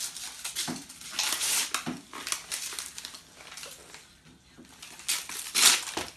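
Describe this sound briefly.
Gift wrapping paper crinkling and tearing as it is pulled off a book, in irregular rustling bursts.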